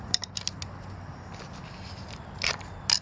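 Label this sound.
pool cover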